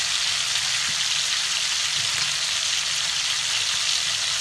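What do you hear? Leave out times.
Lizardfish pieces frying in shallow oil in a pan, sizzling steadily.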